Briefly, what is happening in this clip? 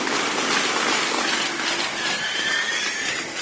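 Kintetsu electric train running on the tracks, its rumble swelling to a peak mid-way and easing off.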